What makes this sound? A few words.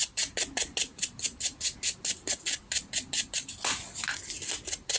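ink applicator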